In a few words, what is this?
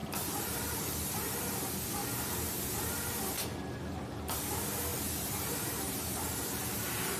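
spray gun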